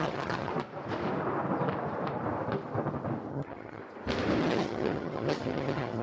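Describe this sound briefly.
Thunder rolling and crackling in a thunderstorm.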